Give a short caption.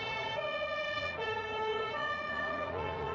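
Sirens and air horns of several fire engines driving past in a line.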